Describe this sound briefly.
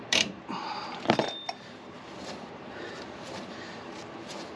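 Ratchet and socket working the rear wheel hub's bearing adjusting nut to seat the wheel bearing.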